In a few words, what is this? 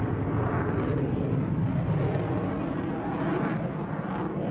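airplane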